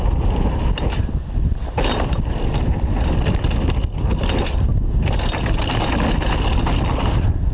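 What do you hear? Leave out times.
Downhill mountain bike descending a dry dirt trail at speed: continuous rolling noise of knobby tyres on packed dirt and loose gravel, wind on the microphone, and sharp knocks and rattles from the bike over bumps and landings several times.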